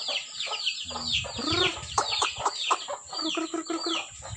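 Free-range village chickens: chicks peeping in quick, high, falling chirps, with an adult hen clucking underneath.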